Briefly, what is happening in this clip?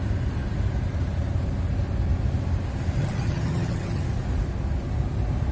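A car driving, heard from inside the cabin: a steady low engine-and-road drone with tyre and wind noise.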